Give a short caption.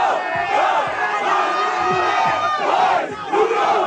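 A crowd of spectators shouting and cheering together, loud and sustained, in reaction to a freestyle rapper's punchline.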